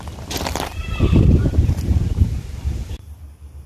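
Footsteps crunching on gravel and handling noises as the Jeep's hood is opened, with a few sharp clicks under half a second in and a short squeak about half a second in.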